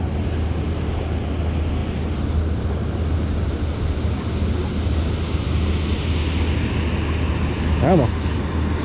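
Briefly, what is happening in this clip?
Steady rushing roar of water pouring through a dam's spillway gates.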